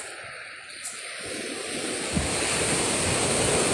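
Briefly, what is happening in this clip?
Ocean surf breaking on a sandy beach.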